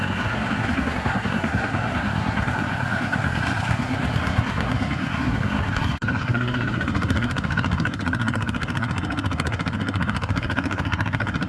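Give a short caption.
Kubota ZT155 single-cylinder diesel engine of a two-wheel walking tractor chugging steadily while it pulls a trailer loaded with rice sacks.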